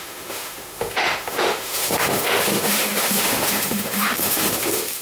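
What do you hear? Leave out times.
Toy terrier puppy pouncing on and tussling with a fabric ring toy on a sofa: paws scrabbling on the upholstery and the toy's cloth rustling.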